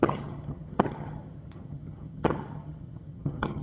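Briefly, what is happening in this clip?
A tennis rally on a grass court.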